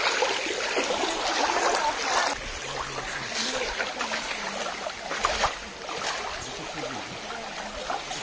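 Small waves lapping at a sandy, pebbly riverbank: a steady gentle wash of water.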